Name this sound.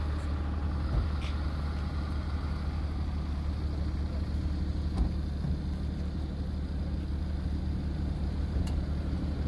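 hum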